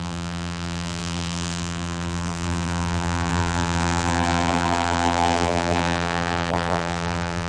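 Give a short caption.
Road traffic.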